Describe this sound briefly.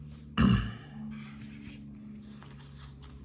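Trading cards being handled and sorted: light rustling and small clicks as cards are slid apart and laid down on a playmat.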